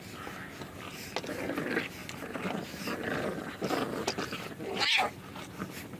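A puppy's short, loud yelp about four and a half seconds in, rising in pitch, after several softer noisy sounds.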